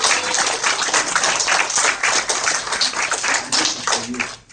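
Audience applauding: many hands clapping in a dense patter that thins out and dies away about four and a half seconds in.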